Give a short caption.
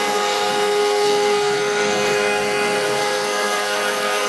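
CNC router spindle running with its bit surfacing an MDF waste board: a dense, steady machine noise with several whining tones.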